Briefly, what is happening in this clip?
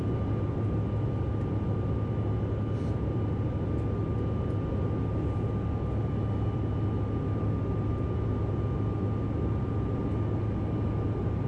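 Cabin noise inside a Mitsubishi CRJ-900 regional jet in its climb after takeoff, near its rear-mounted GE CF34 turbofans: a steady deep roar with a thin, steady high tone running over it.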